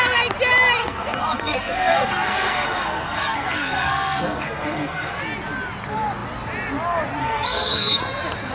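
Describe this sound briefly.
Many overlapping voices of spectators and players calling out on an outdoor field, a steady mix of sideline chatter and shouts.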